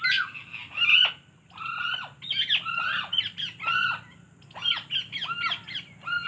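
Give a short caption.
Alexandrine parakeet calling.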